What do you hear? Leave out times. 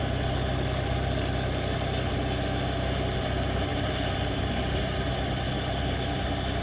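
Engine of a sidewalk tractor with a front-mounted snowblower, running steadily under load while the blower throws snow. It fades slightly as the machine moves off.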